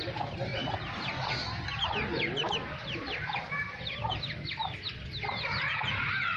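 Ducklings peeping: many short, high chirps that slide downward, overlapping in a steady chatter. A lower, fuller fowl call joins near the end.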